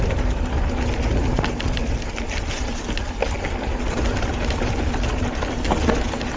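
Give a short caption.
Mountain bike ridden along a trail, with wind rumbling on the microphone, a steady hum from the moving bike and scattered knocks and rattles as it rolls over rough ground.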